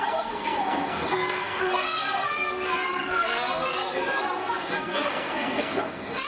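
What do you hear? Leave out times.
Children's voices shouting and calling out, several at once, echoing in a large indoor ice rink.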